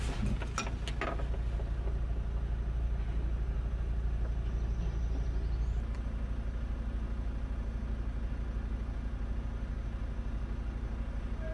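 Engine and road noise heard from inside a moving car: a steady low rumble, with a few sharp knocks about a second in.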